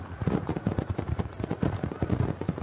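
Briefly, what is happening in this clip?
Fireworks finale: aerial shells bursting overhead in a dense, continuous barrage of rapid bangs and crackles, with no pause between bursts.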